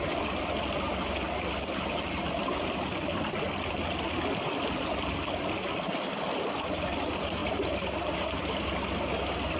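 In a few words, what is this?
flowing water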